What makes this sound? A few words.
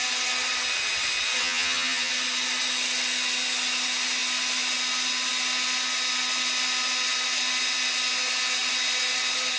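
CNC spindle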